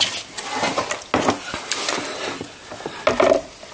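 Handling noises: a few short knocks and rubbing as a portable band saw and a cast aluminium differential housing are moved and fitted together, with the saw not running. The two loudest knocks come about one and a half seconds in and near the end.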